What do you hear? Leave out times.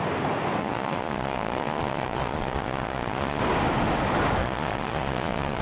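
Mediterranean surf breaking on a sandy beach.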